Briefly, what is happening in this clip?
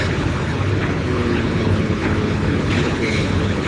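Steady low hum and noise of a large commercial kitchen and dining hall, with faint rattling shakes of a plastic pepper shaker now and then.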